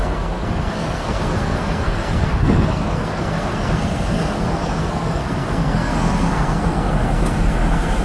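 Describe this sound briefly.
Steady low engine rumble with wind buffeting the microphone, with a couple of brief louder swells.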